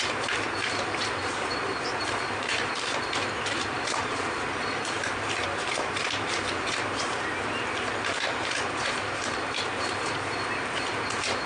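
Tarot deck being shuffled by hand: irregular short snaps and clicks of the cards over a faint steady hiss.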